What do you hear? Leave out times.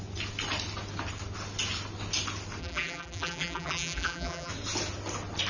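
Wet eating sounds.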